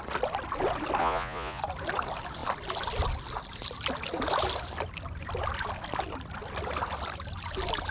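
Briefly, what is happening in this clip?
Kayak paddle strokes in the water.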